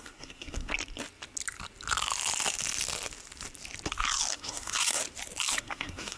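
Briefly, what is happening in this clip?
Crunching bites and chewing of a crispy, sugar-coated Korean corn dog, right up against the microphone, in uneven bursts of sharp crackles.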